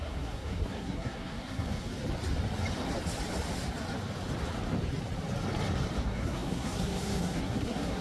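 Outboard-powered center-console boat running through choppy water, throwing spray, mixed with waves and wind buffeting the microphone. The sound grows slightly louder toward the end as the boat comes closer.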